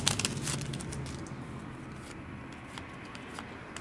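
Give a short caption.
Foil trading-card pack wrapper crinkling and tearing as packs are opened, in several bursts, with cards handled between them.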